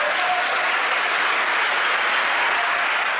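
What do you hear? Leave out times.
Audience applauding.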